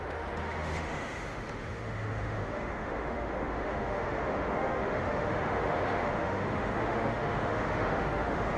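Dense freeway traffic passing below: a steady wash of tyre and engine noise that grows slowly louder.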